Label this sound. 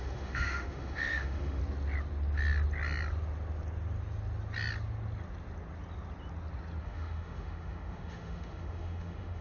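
crow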